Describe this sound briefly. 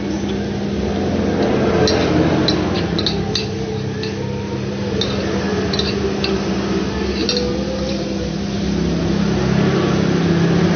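Metal spoon and fork clinking and scraping against a glass plate of fried rice, in scattered irregular clicks. A steady low hum runs underneath.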